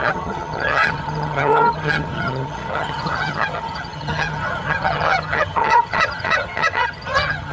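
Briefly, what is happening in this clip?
Canada geese honking, many short calls in quick succession from a flock.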